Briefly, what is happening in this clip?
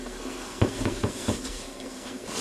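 A few soft footsteps and small knocks in a quiet room, over a faint steady low hum.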